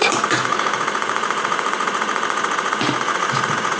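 Low, steady hum of background room and recording noise, with a single faint click about three seconds in.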